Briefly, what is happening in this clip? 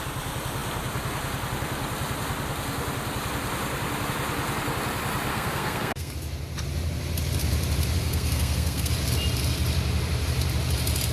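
Water gushing and spraying from a burst water main over a vehicle engine running.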